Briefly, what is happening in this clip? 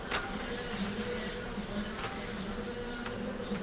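Bees buzzing, a faint steady wavering hum of many insects.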